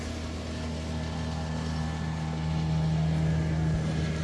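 Steady low engine hum that grows louder about halfway through.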